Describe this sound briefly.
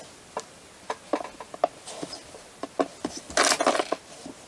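Handling noises of fingers working a small modelling-clay toy car and setting it on a tabletop: scattered light taps and clicks.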